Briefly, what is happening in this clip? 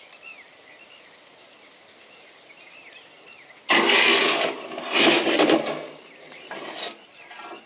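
Metal scraping and clattering in short bursts as cooked khoya is scraped out onto a steel tray, ending in one sharp knock. Faint birdsong chirps in between.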